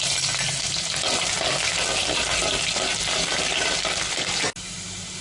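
Sliced rambutan flesh frying in hot oil in a clay pot: loud sizzling full of sharp crackles as the slices go in. About four seconds in it cuts off abruptly, leaving a quieter, steady sizzle.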